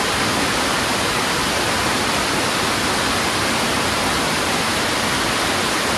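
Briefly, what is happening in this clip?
Steady rushing of water from Twin Falls, a waterfall whose two streams tumble down stepped rock ledges. An even, unbroken hiss that does not change.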